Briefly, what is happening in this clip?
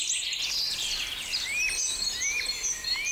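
Small songbirds chirping and singing over one another: a dense, unbroken run of short, high, quick calls and trills.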